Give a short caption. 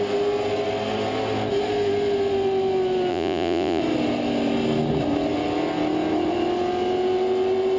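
Limited Late Model race car's V8 engine at racing speed, heard from inside the cockpit.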